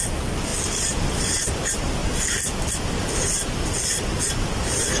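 Yuma closed-comb safety razor with a Derby blade scraping through lathered stubble on the neck: faint, short, scratchy strokes, about two a second. The blade is cutting without tugging.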